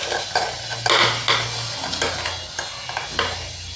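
A metal spoon clicking and scraping while scooping salt, a scattering of light clicks with the sharpest about a second in.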